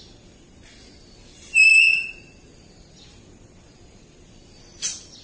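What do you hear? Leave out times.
African grey parrot calling.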